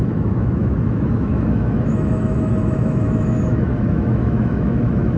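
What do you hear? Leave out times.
Steady, loud in-flight cabin rumble inside a Boeing 737 MAX 8: its CFM LEAP-1B engines and the airflow over the fuselage, heard from a window seat over the wing.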